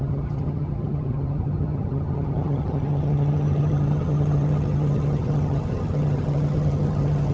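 The Caterpillar C15 diesel of a 2011 Peterbilt 389 running as the truck drives, heard from inside the cab. About two seconds in, the engine gets a little louder and settles into a steady, even hum.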